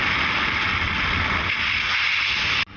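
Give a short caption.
Freefall wind rushing loudly over a skydiver's helmet-mounted camera microphone.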